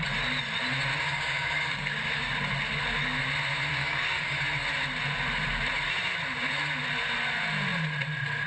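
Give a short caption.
Onboard sound of a small racing vehicle's engine, its pitch rising and falling again and again as it accelerates and slows, under a constant rush of wind and road noise.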